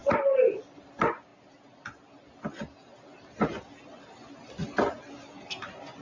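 Kitchen knife chopping a red onion on a plastic cutting board: about seven separate, unevenly spaced chops.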